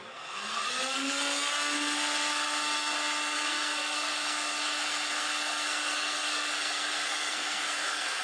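Makita heat gun switched on at its maximum setting: a click, then its fan spins up with a rising whine about half a second in and runs steadily with a blowing hiss.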